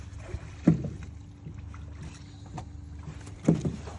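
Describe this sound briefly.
Two sharp knocks from a sturgeon being handled on a plastic grid, over a low steady hum.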